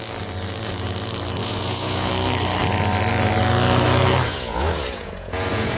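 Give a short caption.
Gas string trimmer with an Edgit Pro edging guide running while edging a lawn, its engine rising and falling in speed.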